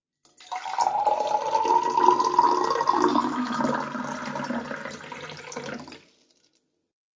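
Water poured into a glass, with a ringing tone in the pour that rises slightly as the glass fills. It starts suddenly about half a second in and fades out near the end.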